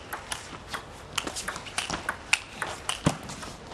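Table tennis rally: the ball clicking sharply off rackets and table in quick, irregular succession, with a heavier thump about three seconds in.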